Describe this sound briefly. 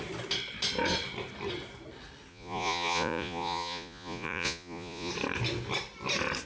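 Domestic pigs in a pen grunting on and off.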